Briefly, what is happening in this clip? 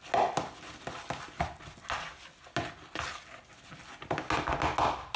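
A spoon knocking and scraping against a mixing bowl as flour-coated chicken strips are tossed and mixed by spoon and hand.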